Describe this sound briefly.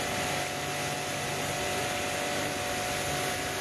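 Pressure washer running steadily, its motor humming under the hiss of the water jet spraying the coil of a split AC outdoor unit during an AC service cleaning.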